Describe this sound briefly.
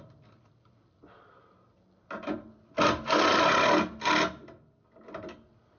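Makita 18V cordless impact driver driving the mounting screws of a replacement furnace inducer motor, in stop-start bursts: a short one.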